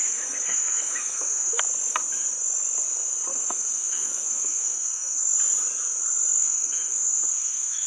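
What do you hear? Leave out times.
Dense insect chorus: a steady high-pitched drone.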